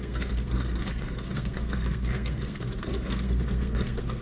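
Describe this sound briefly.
Stainless pot of water at a rolling boil on an electric stovetop: steady bubbling with a dense fine crackle, over a low steady hum.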